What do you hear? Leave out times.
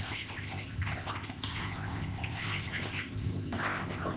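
Shallow pond water sloshing and splashing in uneven swells as azolla is scooped up with a plastic basket and the water drains out through it.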